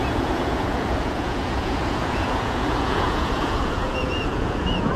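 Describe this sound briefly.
Ocean surf breaking on a sandy beach, a steady wash of waves with wind buffeting the microphone.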